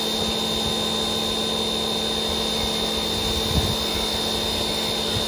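Pressure washer running steadily with a high whine and a low hum, its water jet spraying onto an engine and transmission to rinse off degreaser.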